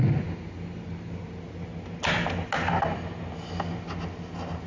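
Sharp clicks and knocks of an XLR microphone cable being handled and plugged into the input jacks of a mixing console, the two loudest a little over two seconds in, over a steady low hum.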